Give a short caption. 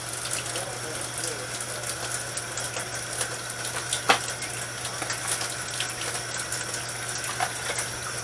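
Kitchen tap running steadily into a stainless steel sink.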